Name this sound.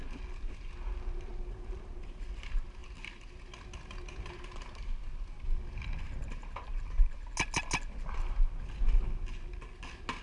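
paintball gun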